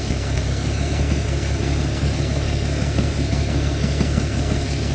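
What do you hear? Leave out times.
An engine running steadily at idle, even and unchanging, with no revving.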